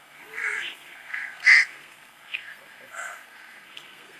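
Crows cawing: several short, scattered caws, the loudest a little under two seconds in.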